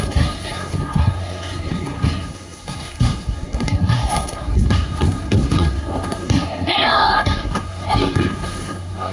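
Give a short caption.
Children playing, with high children's calls and squeals now and then over scattered thuds and knocks.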